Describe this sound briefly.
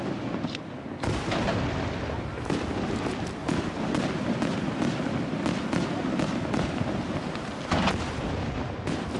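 Fireworks display: aerial shells bursting in a dense, continuous barrage of rapid, closely spaced bangs.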